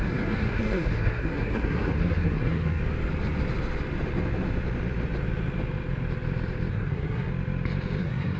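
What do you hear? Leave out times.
BMW S1000XR's inline-four engine heard from on board the moving bike.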